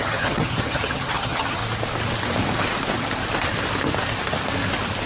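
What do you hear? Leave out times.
Light rain falling, a steady hiss with scattered sharper drops ticking at irregular moments.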